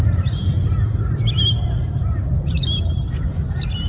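Birds calling: short warbling calls about once a second, over a faint low rumble.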